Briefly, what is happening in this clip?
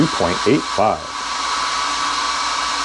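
Small handheld hair dryer running with a steady blowing rush and whine.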